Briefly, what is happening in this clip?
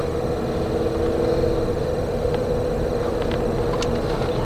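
A car's engine droning steadily while driving, with low road rumble from the tyres, heard inside the cabin.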